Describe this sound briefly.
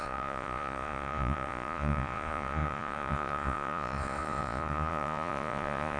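Newag Griffin EU160 electric locomotive hauling an intercity passenger train as it rolls slowly into the platform: a steady high whine over a continuous rumble, with irregular low thumps.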